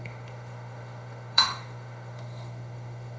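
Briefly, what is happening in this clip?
Glass bottle and tasting glass clinking and knocking while cognac is poured.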